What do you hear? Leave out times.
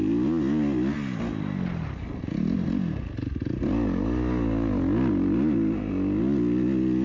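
2021 Kawasaki KX250's four-stroke single-cylinder engine under riding load, revving up and falling off again and again as the throttle opens and closes through corners and straights, with brief drops in loudness where the throttle is shut.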